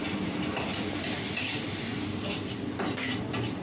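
Spoon stirring food frying in oil in a wok: a steady sizzle with repeated sharp scrapes and clinks of the spoon against the pan, the most of them near the end.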